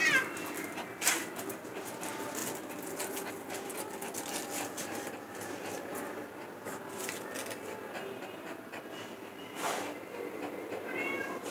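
Cat meowing: one call just after the start and two more near the end, each with a falling pitch. A few soft knocks from the scuffling cat and dog come in between.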